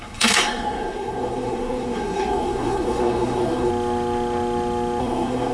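A switch clicks, then the motor of a vintage ILG WindowAire box fan starts and runs with a steady electrical hum of several pitches, growing slightly louder over the first couple of seconds as it spins up. The motor hum is abnormally loud; the owner doubts it is a loose winding and hopes a varnish could quiet it.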